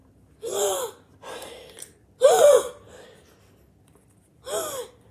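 A child's voice making three short, breathy gasping sounds, each with a pitch that rises and falls, spaced about two seconds apart.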